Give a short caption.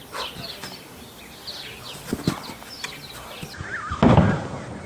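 Foam training sabres striking during sparring.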